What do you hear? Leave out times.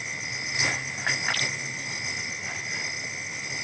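Crickets and other night insects chirping steadily in a high, pulsing drone.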